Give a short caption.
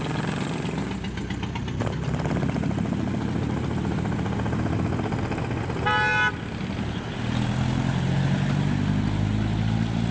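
Heavy decorated trucks (dekotora) driving past one after another, their diesel engines running steadily.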